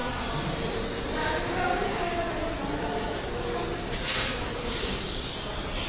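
Marker pen writing on a whiteboard, with a short sharp stroke about four seconds in and a fainter one about a second later, over a steady high-pitched hiss.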